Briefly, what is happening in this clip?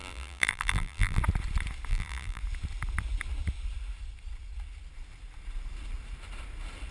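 Wind buffeting a GoPro's microphone during a fast snowboard descent, as a rumble that swells and fades. A board's edges scrape and chatter on the snow.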